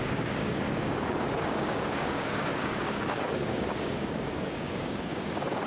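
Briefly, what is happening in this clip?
Helicopter in flight: continuous rotor and engine noise mixed with wind buffeting the microphone.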